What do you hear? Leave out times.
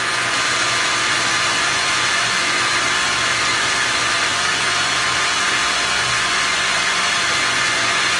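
Countertop blender motor running steadily at full speed, whirring a thin semolina and flour batter for baghrir.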